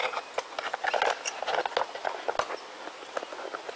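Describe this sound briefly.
Irregular rustling, clicks and crackles of camping kit being handled and packed away by hand.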